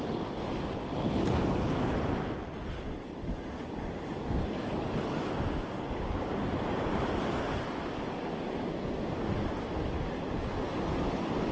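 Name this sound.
ocean surf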